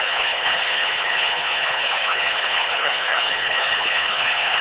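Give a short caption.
HO scale model double-stack container train rolling along the track: a steady, fine clicking clatter of the small wheels on the rails.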